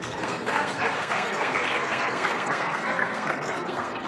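Audience applauding, building up within the first second and thinning out near the end.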